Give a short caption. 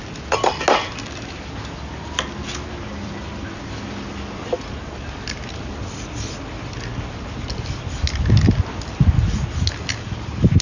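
Short bursts of aerosol spray paint hissing from a spray can, one after another.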